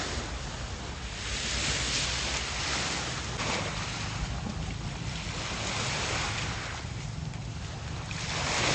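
Small sea waves washing onto a sandy shore, with wind buffeting the microphone. The wash of the surf swells up just after the start and again near the end.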